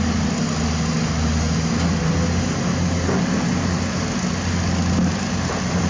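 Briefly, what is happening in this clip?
Komatsu PC210-10 excavator's diesel engine running under working load, a steady hum that dips and picks up again a few times as the arm and bucket move.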